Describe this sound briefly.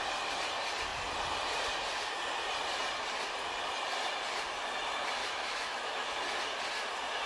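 Passenger train passing close by.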